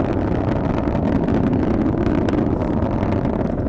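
Falcon 9 rocket's first-stage Merlin engines running at full thrust in climbing flight, a steady deep roar with a few faint crackles, as the rocket nears supersonic speed.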